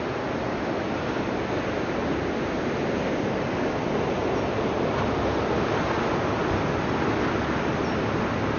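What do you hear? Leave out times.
Ocean surf breaking and washing up a sandy beach: a steady rushing with no pauses.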